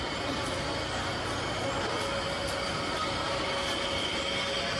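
Busy food court din: an indistinct murmur of many voices over a steady mechanical hum, with faint clinks now and then.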